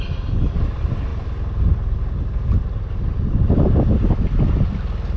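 Strong wind buffeting the microphone in gusts, a heavy low rumble over the sound of the sea around the fishing boat.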